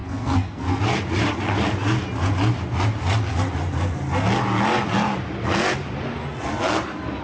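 Monster truck's supercharged V8 revving hard, the pitch rising and falling as the throttle is opened and closed in bursts.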